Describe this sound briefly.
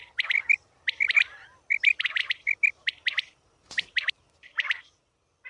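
Quail calls of the kind played as a hunting lure: short chirping notes repeated in little groups of two or three, mixed with harsher rasping notes.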